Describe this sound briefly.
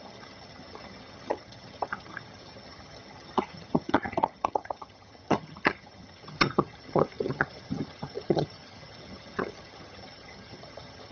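Irregular light knocks and clicks, clustered in several busy spells, over a steady background hiss.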